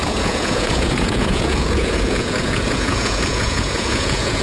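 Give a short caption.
LEGO train running along plastic track.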